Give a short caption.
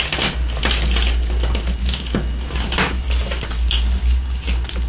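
Hands crushing and crumbling a dried slab of gym chalk into powder: irregular dry crunches and crackles, with softer powdery squishing between them. A steady low hum runs underneath.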